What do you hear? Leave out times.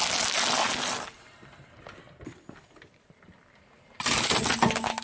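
A car tyre crushing crisp wafer ice cream cones with a loud crunch.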